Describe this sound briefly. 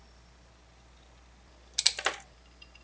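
Small hard objects clicking and tapping on a hard surface.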